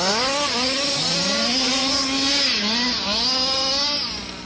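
Two-stroke petrol engine of a 1/5-scale RC buggy revving as it accelerates, its pitch climbing, falling back and climbing again several times.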